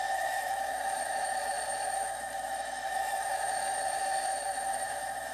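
Bench grinder running with a steady whine while a high-speed steel twist drill is ground against its wheel to sharpen the cutting edge.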